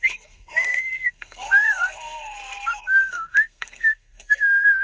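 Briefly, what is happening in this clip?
A person whistling a casual tune in short, gliding phrases, with a few sharp clicks between them.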